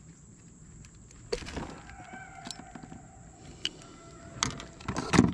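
Scattered clicks and light rattles of a plastic fish lip-gripper and its cord lanyard being handled, with a heavier knock a little before the end.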